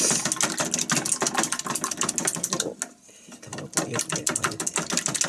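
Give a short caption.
Long wooden cooking chopsticks beating raw eggs in a plastic measuring cup: fast, steady clicking against the cup's sides.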